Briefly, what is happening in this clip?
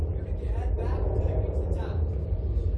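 A steady low rumble, with indistinct voices and a few short high-pitched calls over it.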